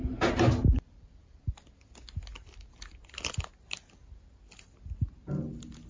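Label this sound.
plastic bag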